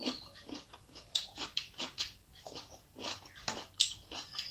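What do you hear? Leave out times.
Close-up chewing and crunching of rice with crisp fried bitter gourd, eaten by hand, full of small irregular clicks.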